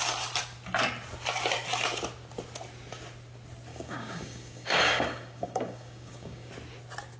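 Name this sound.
tobacco tin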